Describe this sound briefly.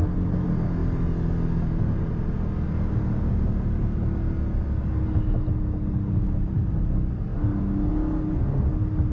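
Dodge Charger Scat Pack's 392 (6.4-litre) Hemi V8 with a mid-muffler-deleted exhaust, heard from inside the cabin under hard acceleration.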